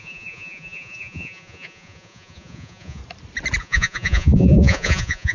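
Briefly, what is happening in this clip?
Birds at a snowy seed platform.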